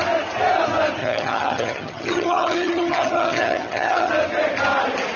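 Large football crowd chanting in unison, a rhythmic sung chant carried by many male voices.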